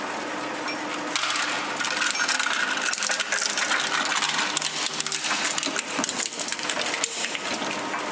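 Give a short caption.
Twin-shaft shredder running with a steady hum while its steel cutter discs crunch and crack plastic toys and Play-Doh tubs.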